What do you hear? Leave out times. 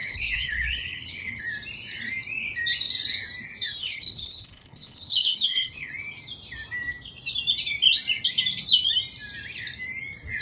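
Songbirds chirping and singing, many high-pitched phrases overlapping in a continuous chorus.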